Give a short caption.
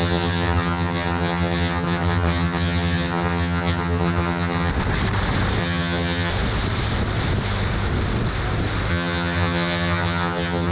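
Vehicle engine running at speed, a steady low drone under heavy wind noise on the microphone.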